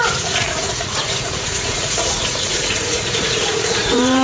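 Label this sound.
chicken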